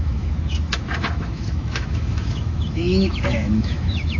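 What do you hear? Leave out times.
Young chickens peeping in quick runs of short, high calls that slide downward, going on throughout.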